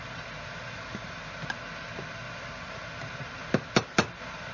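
Wooden spoon stirring a pot of soup and knocking three times in quick succession against the stainless steel saucepan near the end, over a steady low hum.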